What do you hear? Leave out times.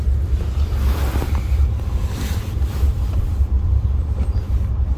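Steady low rumble inside a pickup truck's cab, typical of the engine idling.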